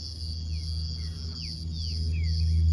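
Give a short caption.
Insects chirping in a steady, evenly pulsing high trill, faint.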